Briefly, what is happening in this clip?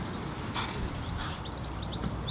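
Small birds chirping and twittering with many short, high notes, over a steady low background rumble.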